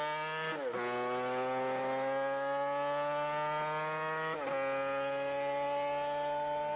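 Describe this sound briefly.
Honda RC149's 125 cc four-stroke inline-five racing engine.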